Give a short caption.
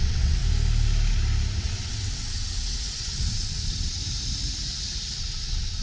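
Darjeeling Himalayan Railway B-Class narrow-gauge steam locomotive running.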